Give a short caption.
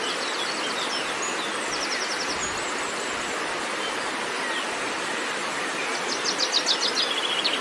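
Waterfall cascading over rocks, a steady rush of white water.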